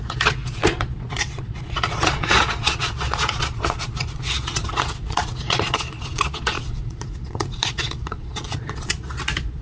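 Banknotes and a paper cash envelope being handled: a run of papery rustles and crisp crinkles that dies away near the end.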